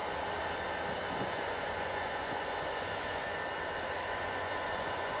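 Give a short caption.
Diesel-hauled freight train rolling slowly past: a steady rumble with several sustained high squealing tones from the wheels.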